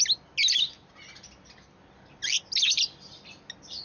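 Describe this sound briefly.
Rosy-faced lovebirds chirping: short, sharp, high-pitched chirps in irregular clusters.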